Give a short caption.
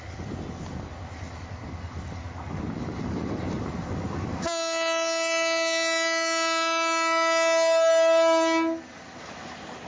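Diesel locomotive of a passenger express train approaching with a rising engine rumble.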